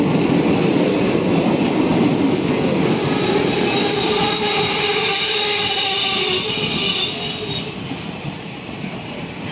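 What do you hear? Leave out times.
Indian Railways passenger coaches rolling slowly past along the platform with a steady rumble.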